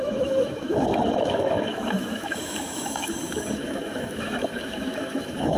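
Water sloshing and gurgling, with two louder surges, one about half a second in and another near the end.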